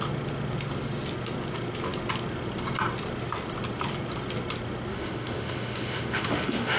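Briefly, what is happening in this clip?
Small clicks and taps of parts on a Traxxas Rustler RC truck's chassis being handled as its camber links are refitted.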